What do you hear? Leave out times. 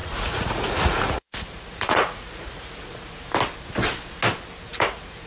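Neck joints cracking as the head is twisted by hand.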